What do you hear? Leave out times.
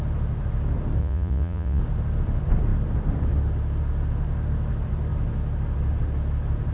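Off-road vehicle driving slowly over a dirt track: a steady low engine and road rumble.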